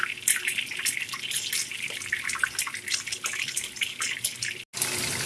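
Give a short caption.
Egg-white and cornstarch coated fish fillet pieces frying in hot oil in a wok: a steady sizzle with dense crackling.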